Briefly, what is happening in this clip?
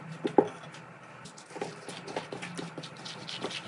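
Hands kneading soft yeast dough: quiet rubbing and pressing.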